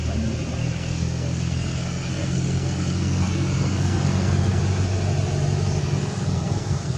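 An engine running steadily with a low, even hum, getting a little louder about two and a half seconds in.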